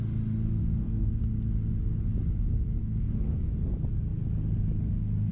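Steady low mechanical hum, with a few faint light clicks about two-thirds of the way through.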